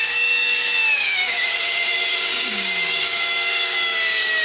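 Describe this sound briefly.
Belt grinder running on a 2 hp Hallmark AC motor fed by a KBAC-27D variable-frequency drive, a steady whine of many tones.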